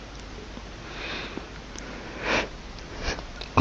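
A person sniffing and breathing in, faint, several times; the loudest sniff comes about two and a half seconds in.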